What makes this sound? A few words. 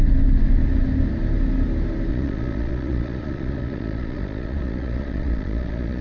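rumble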